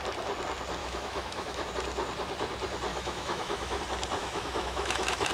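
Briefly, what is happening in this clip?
JNR Class C58 steam locomotive No. 239 working toward the listener, its exhaust beating steadily and growing louder as it approaches.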